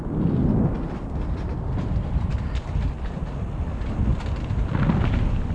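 Bike tyres clattering over the planks of a wooden boardwalk in a rapid run of rattles, over a steady rumble of wind buffeting the microphone.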